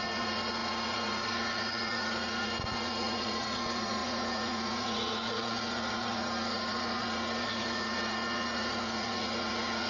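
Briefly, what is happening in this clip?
Benchtop mini metal lathe running with a steady motor whine and hum, with a few brief scraping noises.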